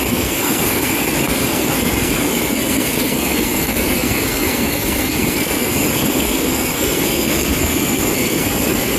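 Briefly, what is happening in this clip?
Muddy, swollen creek rushing steadily as a constant wash of flowing water, with a couple of brief clicks.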